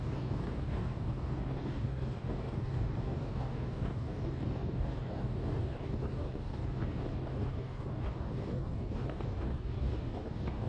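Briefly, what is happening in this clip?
Suzuki M109R's 1783 cc V-twin engine running steadily at cruising speed, a constant low engine note under wind noise on the microphone.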